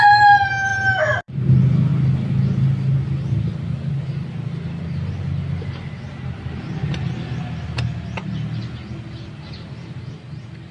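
A rooster crowing, one long call that cuts off suddenly about a second in. After it comes a steady low rumble with faint high bird chirps.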